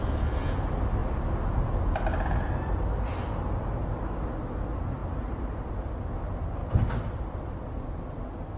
berlin: friedelstraße - the city, the country & me: night traffic
the city, the country & me: june 3, 2011
3 June 2011, ~02:00